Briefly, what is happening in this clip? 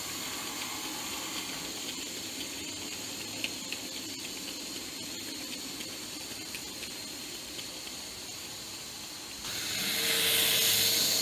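Z gauge model trains running on the layout: a steady high hiss and whine of the tiny motors and wheels on the rails.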